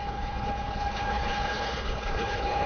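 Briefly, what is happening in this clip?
Fendt 1050 tractor pulling a John Deere N530C air seeder.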